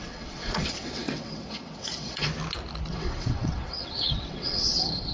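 A few sharp clicks in the first three seconds, then a small bird calling with short, high chirps that bend down in pitch, from about four seconds in.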